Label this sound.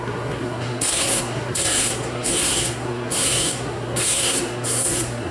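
aerosol sprayer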